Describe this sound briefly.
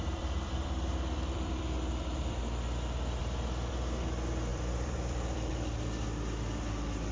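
John Deere 5055E tractor's three-cylinder diesel running steadily under load, driving a rear-mounted forestry mulcher that shreds dog bush.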